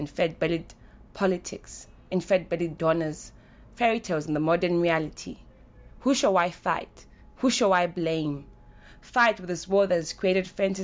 The Book Cafe, Harare, Zimbabwe - Barbra Breeze Anderson - Sorrow...
19 October 2012, ~17:00